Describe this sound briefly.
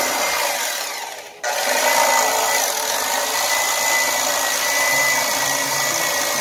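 Electric fillet knife running, its motor whining steadily as the reciprocating blades cut along a jack crevalle's backbone.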